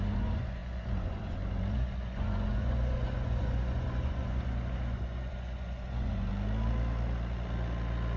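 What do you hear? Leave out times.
Heavy earthmoving diesel engine running, its note dipping and recovering several times as the load changes.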